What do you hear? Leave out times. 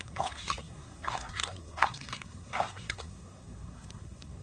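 Sea water sloshing and splashing around a stand-up paddleboard, with many short splashes over a steady low rumble, and voices now and then.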